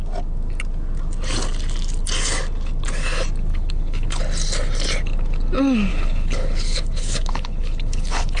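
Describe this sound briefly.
Close-up biting and chewing of a gravy-dunked spicy fried chicken drumstick: many short, crisp crunches of the fried coating with wet chewing between them.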